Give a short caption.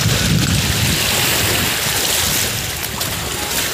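Outdoor wind buffeting the microphone in uneven gusts over the wash of small waves on a shoreline.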